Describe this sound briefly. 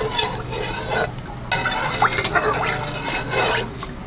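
Metal spoon stirring water in an aluminium pot, scraping and clinking against the sides and bottom, to dissolve gulaman (agar) powder. The stirring stops briefly a few times.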